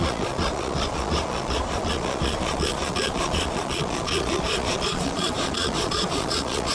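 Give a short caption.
Junior hacksaw sawing through red rubber hose with fast, even back-and-forth strokes.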